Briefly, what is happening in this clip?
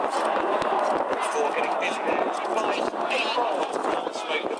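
Red Arrows BAE Hawk T1 jets passing overhead.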